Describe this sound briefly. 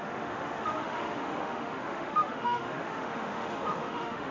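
Steady city street traffic noise, with faint short high beeps scattered through it.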